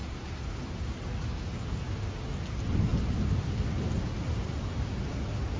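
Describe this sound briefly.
Heavy rain falling steadily.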